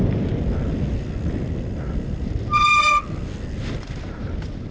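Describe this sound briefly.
Wind buffeting a helmet camera's microphone, with tyre rumble on a dirt trail, as a mountain bike descends.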